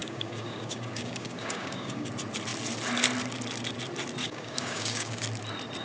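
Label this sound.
stirring stick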